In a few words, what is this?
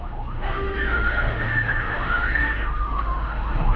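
siren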